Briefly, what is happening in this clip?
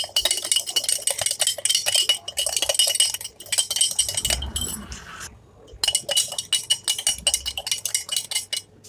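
Metal spoon whisking coffee quickly in a glass mason-jar mug, clinking rapidly against the glass in two long runs with a short pause between.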